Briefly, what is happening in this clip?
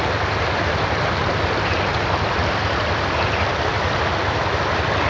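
Flowing river water: a steady, even rush with no breaks.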